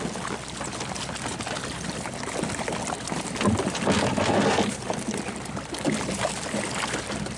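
Water splashing and churning at the side of a fishing boat during a purse-seine haul, over a steady low engine hum, with many small clicks and slaps throughout and a louder stretch of splashing about three and a half seconds in.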